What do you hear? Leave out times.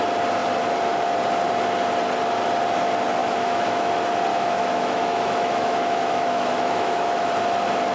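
Screw pumps in a paper-mill coating kitchen running steadily: a constant machine drone with a steady mid-pitched whine.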